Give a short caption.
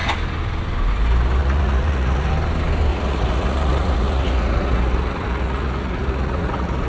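Road traffic on a town street: cars passing with a steady low engine and tyre rumble that swells and eases.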